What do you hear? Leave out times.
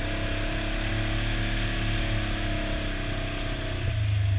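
Side-by-side UTV's engine running as it drives along a dirt trail.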